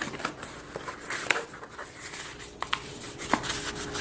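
Cardboard packaging being handled: a series of light taps, clicks and rustles as a paperboard insert is pulled out of a laptop box's tray and folded.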